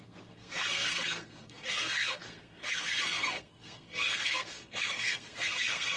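Fishing reel buzzing in repeated short bursts, about one a second, under the pull of a large hooked red drum.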